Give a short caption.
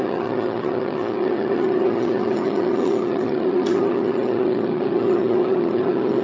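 Steady electric motor hum, even and unchanging.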